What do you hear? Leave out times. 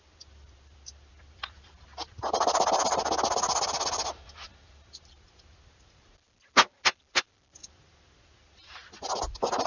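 A small resin casting rubbed back and forth on sandpaper on a wooden sanding block.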